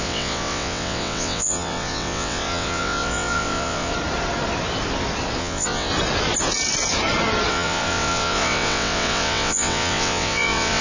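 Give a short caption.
Birds calling over a steady outdoor ambience.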